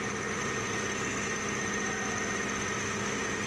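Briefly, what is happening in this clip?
Steady, unbroken drone of running factory machinery, a continuous hum with several steady tones.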